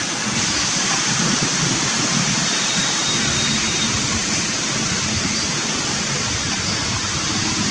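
Steady rushing background noise, with a fluttering low rumble like wind buffeting the microphone, and a single faint click near the end.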